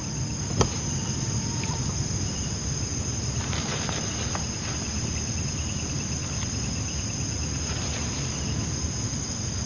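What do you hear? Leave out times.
A steady chorus of night insects such as crickets, trilling high and faint.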